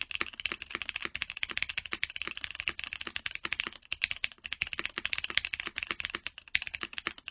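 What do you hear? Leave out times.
Fast, continuous typing on a Mode Sonnet mechanical keyboard (FR4 plate, top mount) with Gateron Golden Cap V2 switches.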